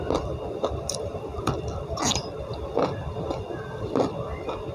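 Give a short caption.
A person chewing and crunching mouthfuls of rice with raw vegetables such as petai beans and leunca berries, eaten by hand, with sharp crunchy clicks at irregular intervals throughout.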